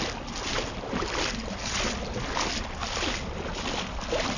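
Legs wading through flood water about a foot deep, splashing and sloshing in a steady rhythm of roughly two strides a second.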